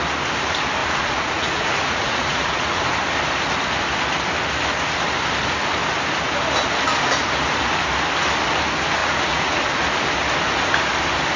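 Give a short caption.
Steady rainfall, an even hiss with a few brief drop ticks.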